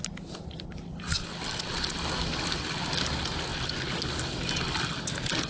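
Spinning reel being cranked to wind in line after a missed bite, a steady running sound scattered with small ticks. Quick clicks at the start and one sharp click about a second in.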